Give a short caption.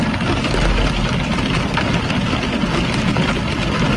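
Rain falling on a car, heard from inside the cabin: a steady patter with scattered single drops ticking on the glass and body.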